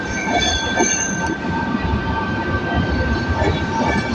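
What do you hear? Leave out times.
ETR 485 Frecciargento electric train arriving out of a tunnel and running in alongside the platform.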